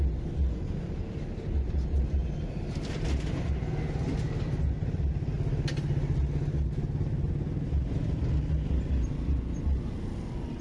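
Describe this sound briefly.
A motor vehicle on the move: continuous engine and road rumble, broken by irregular low thumps.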